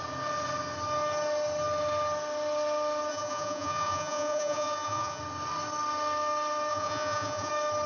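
CNC stone router's spindle running at speed with its bit cutting into a marble slab: a steady high whine of several fixed pitches over a constant hiss.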